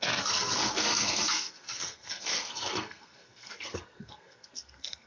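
Packaging rustling as a DVD box set is taken out, in two stretches over the first three seconds, then a few light clicks and taps as the plastic case is handled.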